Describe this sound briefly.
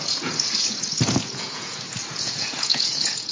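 Conference-hall room noise while people move about on stage: faint murmuring voices, rustling and shuffling over a steady hiss.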